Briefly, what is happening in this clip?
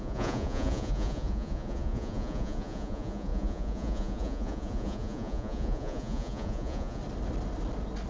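Car engine and tyre noise heard from inside a moving car: a steady low rumble with a couple of brief knocks or bumps along the way.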